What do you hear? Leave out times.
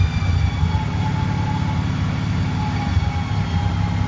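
Audi RS4 with a swapped-in 6.2-litre Chevrolet LS V8 running on a chassis dyno. The revs rise and fall a couple of times, hold steadier for a while.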